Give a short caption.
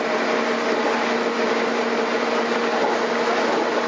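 Diesel engine of a Karosa B941 articulated city bus under way.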